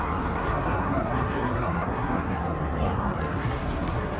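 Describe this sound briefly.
Street traffic: a steady wash of cars and engines moving through a busy city intersection, with the voices of people nearby mixed in.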